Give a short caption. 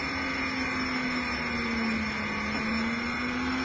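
Homemade reaction wheel's motor, spinning a 10 cm aluminium wheel under closed-loop speed control, giving a steady whine.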